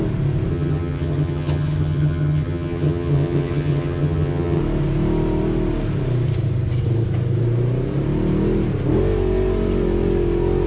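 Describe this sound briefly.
Polaris RZR side-by-side's engine running under way, heard from inside the open cab, its pitch rising and falling a few times as the throttle is worked.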